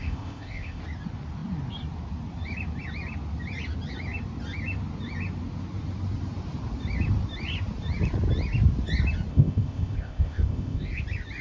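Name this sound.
bird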